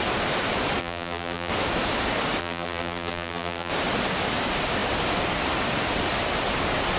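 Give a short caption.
Mountain stream rushing over rocks in a small waterfall: a steady, even rush of water.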